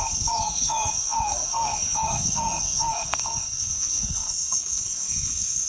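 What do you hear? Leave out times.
Tropical forest ambience: a steady high insect chorus.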